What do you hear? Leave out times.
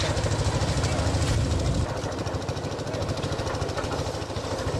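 Engine-driven portable concrete mixer running steadily, with a rapid pulsing beat.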